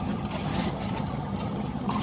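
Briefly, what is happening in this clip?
A leather handbag being handled and its pockets opened: soft rustling with a few light clicks and jingles from its metal hardware and chain handles, over a steady low hum.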